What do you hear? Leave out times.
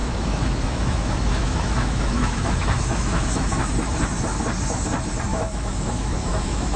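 Union Pacific steam special, hauled by Big Boy 4014 and 844, rolling past with a steady rumble and the clickety-clack of its wheels over rail joints.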